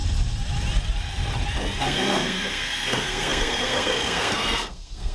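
Power drill spinning up to a steady high whine, which holds for about three seconds and then stops suddenly.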